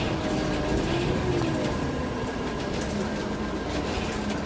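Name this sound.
bus engine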